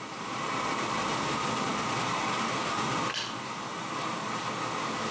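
Forge blower running steadily, blowing air into a coal fire; a short click about three seconds in, after which it runs a little quieter.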